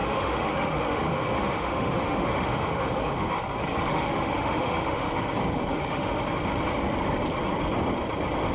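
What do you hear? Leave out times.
80cc two-stroke motorized-bicycle kit engine running while the bike is ridden, its pitch rising and falling as the throttle is opened and eased off.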